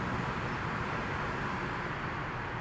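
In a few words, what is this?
jet engine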